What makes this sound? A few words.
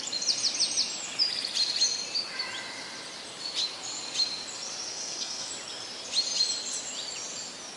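bird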